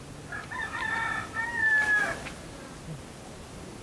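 A rooster crowing once, faint, for about two seconds: a broken opening followed by a long held note.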